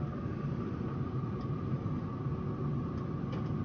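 Pellet grill's fan running: a steady hum with a thin whine over it.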